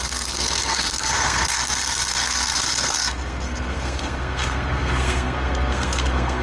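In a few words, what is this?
welding arc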